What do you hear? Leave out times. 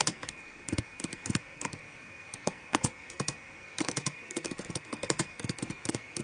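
Typing on a computer keyboard with very long fingernails.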